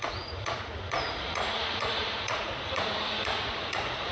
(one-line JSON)
{"title": "Narewka, Poland - Białowieza Forest is killed (binaural)", "date": "2016-05-03 11:10:00", "description": "In the national holiday (Constitution Day on May 3), with the consent of the Polish government is destroyed national treasure of nature, beautiful and magical place, Bialowieza Forest.", "latitude": "52.81", "longitude": "23.78", "altitude": "165", "timezone": "Europe/Warsaw"}